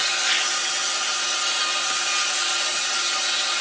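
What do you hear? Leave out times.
Wet blasting (vapor honing) cabinet at work: a steady, loud hiss of compressed air driving a water and fine abrasive slurry through the blast nozzle onto an aluminum part.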